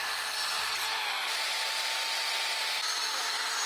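A power tool running steadily.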